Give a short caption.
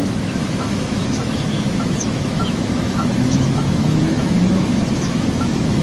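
Outdoor background: a steady low rumble with about eight faint, brief high chirps scattered through it, from distant small birds.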